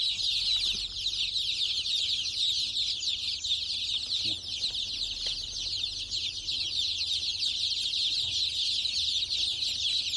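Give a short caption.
A brooding house full of young native village chicks peeping continuously, hundreds of high chirps overlapping into a steady, dense chorus.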